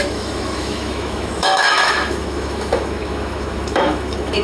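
A steel tumbler clinking against a steel cooking pot as stock is poured into rice and masala, with one sharp clink and a short splash about one and a half seconds in, and lighter clinks later. A steady low hum runs underneath.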